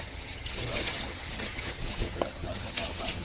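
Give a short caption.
Footsteps crunching through dry leaf litter as several people walk, in an irregular run of crackles and scuffs, with faint low talk now and then.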